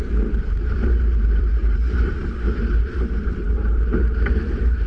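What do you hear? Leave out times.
Steady, loud wind rumble on the microphone, with water rushing and slapping along the hull of a Melges 24 sailboat driving upwind in 30-plus-knot winds. There are occasional brief knocks.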